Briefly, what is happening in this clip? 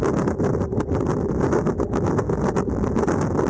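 Underwater recording of a swimming pool: a loud, steady, muffled rush of churning water.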